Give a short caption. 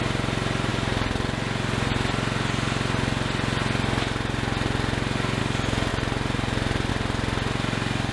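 The small gasoline engine of a garden-tractor-based forklift running steadily under the operator.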